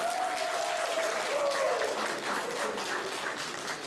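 Audience applauding: many people clapping steadily, with a voice carrying over the clapping in the first couple of seconds.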